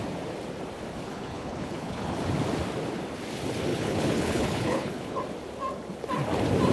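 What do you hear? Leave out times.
Ocean surf washing ashore in slow swells, with wind on the microphone.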